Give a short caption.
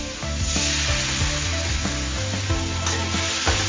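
Metal spatula scraping and clacking against a steel wok in quick, uneven strokes as sliced pork stir-fries, with oil sizzling underneath.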